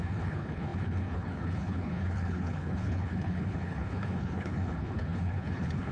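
Gas-fired glory hole burner running with a steady low roar while a glass piece on the iron is reheated in its mouth.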